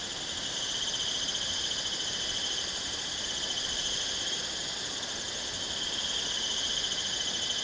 東68紹雅產業道路, Xinxing, Daren Township - the sound of cicadas
In the Mountain trail, traffic sound, Bird call, Stream sound, The sound of cicadas
Zoom H2n MS+XY